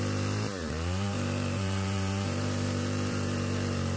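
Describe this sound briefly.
Stihl 070 two-stroke chainsaw ripping lengthwise through a large pine log at full throttle. The engine pitch sags several times under the load and recovers.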